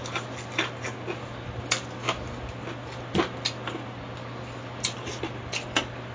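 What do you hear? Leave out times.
Close-miked eating sounds of a person chewing rice and pork.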